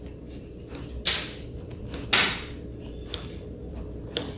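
Plastic modelling tool scraping across fondant in a silicone pearl mould, cutting off the excess: about four short scrapes roughly a second apart, the second one the loudest.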